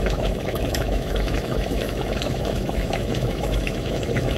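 Pot of egusi soup simmering on the hob: a steady low bubbling hiss with scattered small pops.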